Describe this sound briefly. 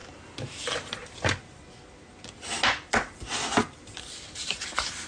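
Red cardstock card base being folded into a gatefold along its score lines, the creases pressed down by hand and with a bone folder: soft papery rustles.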